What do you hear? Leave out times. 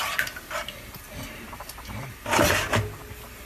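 Spatula scraping and tapping against a nonstick frying pan as eggs are scrambled, in light scattered clicks.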